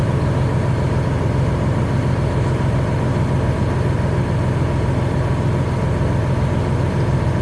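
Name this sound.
fire engine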